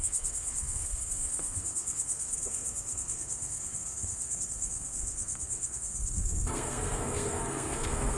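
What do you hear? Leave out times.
A steady, high-pitched chorus of insects buzzing in the scrub, with a low rumble of wind on the microphone underneath.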